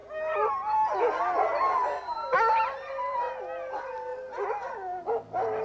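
A chorus of Alaskan husky sled dogs howling together, many overlapping wavering voices, with a sharp rising yelp about two and a half seconds in.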